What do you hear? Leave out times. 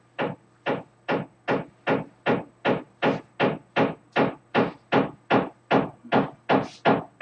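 Hammer blows from building works.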